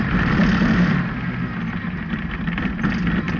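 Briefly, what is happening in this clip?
Off-road race buggy's engine running hard under racing load, heard from a camera mounted on the buggy, its revs climbing and falling again and again.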